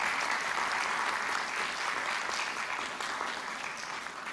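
Audience applauding at the end of a lecture, a dense patter of many hands clapping that gradually dies down toward the end.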